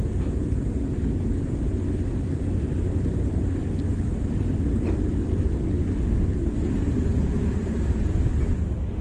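Steady low rumble of wind and road noise from a mountain bike rolling slowly on asphalt, picked up by a handlebar-mounted action camera, with a few faint ticks.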